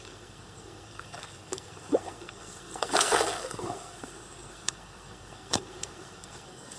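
Something entering the pond water with a splash about three seconds in, lasting about a second, with rings spreading across the surface afterwards. Just before it comes a brief rising squeak, and a few sharp clicks follow.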